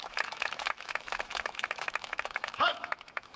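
Audience applause: many irregular hand claps that thin out toward the end, with a short voice calling 'hai' a little over two and a half seconds in.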